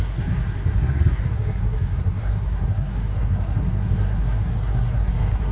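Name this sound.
vehicle engine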